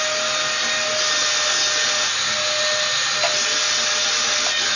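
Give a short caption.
The SpaceGate Wall Climber RC car's built-in suction fan running steadily: a high, hissing whir with a faint steady hum under it. It is quite a bit of noise, the fan pulling air out from under the car to hold it onto the wall and ceiling.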